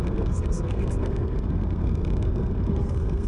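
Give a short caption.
Steady road and engine rumble inside a moving car cruising on a paved road, heavy in the low end.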